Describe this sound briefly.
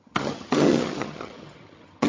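Aerial firework shells bursting in quick succession.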